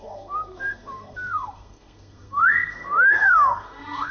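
Hill myna whistling a series of clear sliding notes: a few short rising and falling ones, then louder arching whistles from about halfway through.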